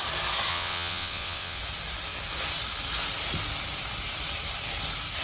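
Beef eye round roast searing in hot oil in a metal pot: a steady sizzle as the meat is turned onto another side with tongs. A short click near the end.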